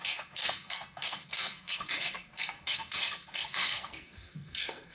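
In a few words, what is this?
ratchet wrench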